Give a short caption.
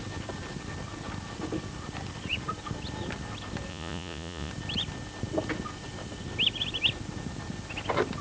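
Muscovy ducklings peeping.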